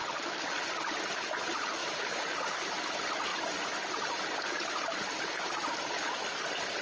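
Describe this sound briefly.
Shallow forest stream running over rocks, a steady trickling babble with little bass.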